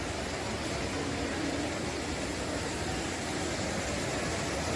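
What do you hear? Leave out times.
Steady rush of water from a tall indoor waterfall, a sheet of water pouring down a wall into a pool.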